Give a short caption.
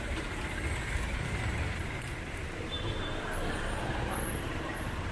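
Street traffic: a steady background of passing vehicles.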